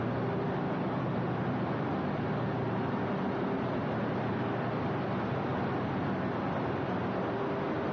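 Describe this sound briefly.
Steady, loud mechanical drone: an unbroken noise with a low hum and a few steady tones underneath, from machinery running.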